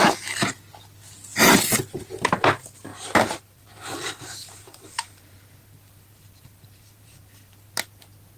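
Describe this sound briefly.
Paper gift bag and its wrapping rustling and crinkling as hands rummage inside it, in irregular bursts with sharp crackles and clicks.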